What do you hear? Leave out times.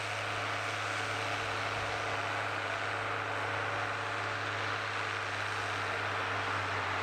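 Ford 9700 tractor's turbocharged six-cylinder diesel running steadily under load while pulling a five-bottom plow.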